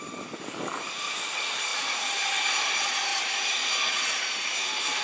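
Siemens Desiro HC electric multiple unit in RRX livery passing close by: rolling wheel-and-rail noise that swells from about half a second in, with a steady whine in several tones.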